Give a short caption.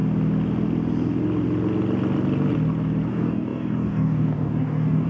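Ferrari 599's V12 engine running low in traffic.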